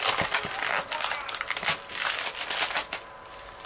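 Clear cellophane wrap crinkling and crackling as it is peeled and unrolled off a rolled canvas. The crackles are dense and irregular and die down about three seconds in.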